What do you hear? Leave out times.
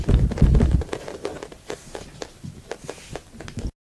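Kitten's small padding footsteps and light claw taps on a floor mat.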